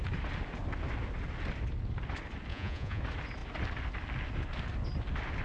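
Wind buffeting a helmet-mounted camera's microphone, with a heavy rumble underneath from a mountain bike rolling fast down a dirt trail and scattered sharp clicks and knocks from the bike rattling over the ground.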